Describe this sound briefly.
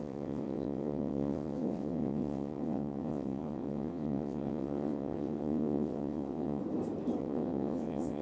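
Inside a London Underground Circle Line carriage on the move: the steady rumble and rattle of the train running on the track.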